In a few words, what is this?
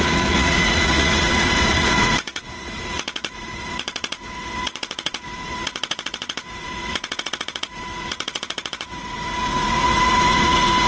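machine gun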